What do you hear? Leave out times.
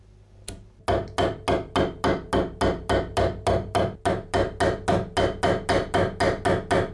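Small hammer peening rivets over on a bench vise's steel anvil.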